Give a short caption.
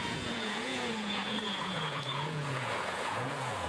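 Rally car engines driven hard in several short clips one after another, the revs rising and dropping again and again through gear changes and lifts off the throttle.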